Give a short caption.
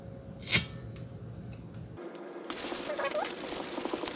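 A metal teaspoon clinks a few times against a stainless steel bowl.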